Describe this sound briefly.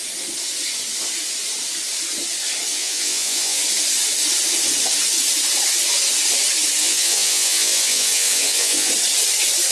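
Steady rush of water falling and splashing into a pool.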